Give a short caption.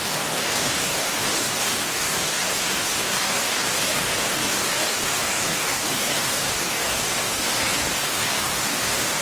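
Tall waterfall plunging into a pool: a steady, unbroken rush of falling water, heavy in hiss.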